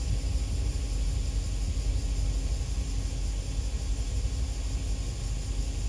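Low, steady rumble with a faint hum from the cruise ship passing close by under its own power.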